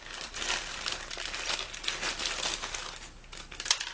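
Small clear plastic bag of parts crinkling as it is handled, quieter after about three seconds, with one sharp click near the end.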